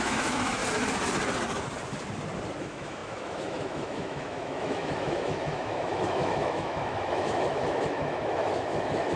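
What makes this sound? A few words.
steam locomotive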